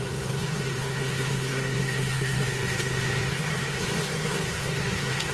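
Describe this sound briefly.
OREC Rabbit Mower RM951 ride-on brush mower's engine running steadily under load as the mower climbs a steep grassy slope.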